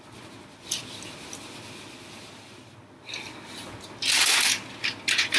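Greaseproof paper and fused plastic-bag sheet rustling and crinkling as they are handled, quiet at first, then several loud bursts from about four seconds in.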